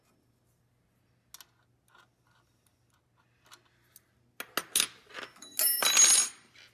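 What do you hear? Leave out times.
Small metal clinks and clicks of a wrench and a nut with washers being worked on a steel bolt.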